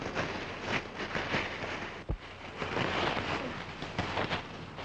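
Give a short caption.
Footsteps crunching and rustling through dry leaves and brush, a run of irregular crackles.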